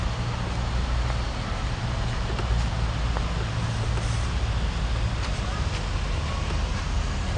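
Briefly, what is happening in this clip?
Steady low rumble of road traffic on a city street at night.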